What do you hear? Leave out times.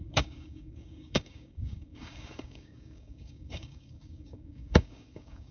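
Wooden-handled spade digging into dry soil: a few irregularly spaced sharp chops of the blade striking the ground.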